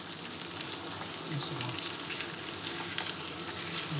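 Trout fillets sizzling steadily as they fry in butter in a stainless steel frying pan.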